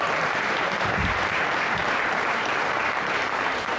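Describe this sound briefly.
Live audience applauding and cheering, with scattered whoops over the clapping.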